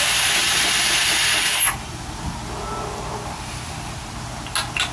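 Steady hiss of a Joyetech eVic VTC Mini vape with a 0.25-ohm coil build, fired in bypass mode and drawn on for about two seconds, then cutting off sharply. A few faint clicks follow near the end.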